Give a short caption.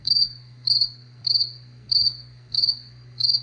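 A cricket chirping.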